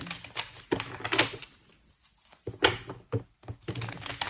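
Tarot cards being shuffled and handled by hand: a string of short card slaps and taps, with a brief pause in the middle.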